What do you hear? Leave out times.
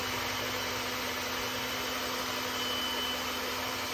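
Electric hand mixer running at a steady speed with an even motor whine, its beaters whipping thick mascarpone cream in a plastic bowl.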